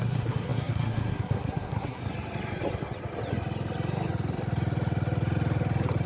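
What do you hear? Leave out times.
Honda motorcycle engine running under way, heard from the rider's seat as a steady, rapid low drone.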